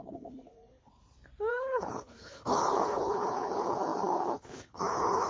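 A child's voice making toy-dinosaur roars for a Spinosaurus. There is a short cry that rises and falls about one and a half seconds in, then a long rough roar, a shorter second roar, and another brief cry at the end.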